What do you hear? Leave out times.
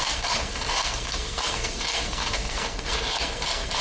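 Rapid plastic clicking and rattling of a puzzle cube being turned in the hands, in quick irregular runs with a couple of short pauses.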